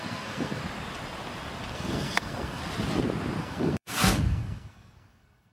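Outdoor street ambience with wind buffeting the microphone. About three and a half seconds in, after a brief cut, a whoosh swells and then fades away to silence.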